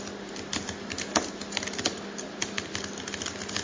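Computer keyboard keys clicking irregularly as text is typed into a document, over a faint steady hum.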